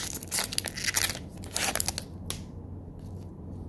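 Foil wrapper of a Magic: The Gathering booster pack crinkling and tearing as it is pulled open by hand, in quick rustling bursts that stop about two and a half seconds in.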